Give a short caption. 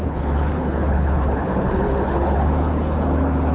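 Engine of a Clark wheel loader working in demolition rubble, running with a steady low note that drops away and picks up again a few times, over street noise.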